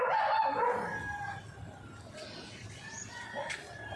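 A loud animal call lasting about a second at the start, followed by fainter scattered background sounds.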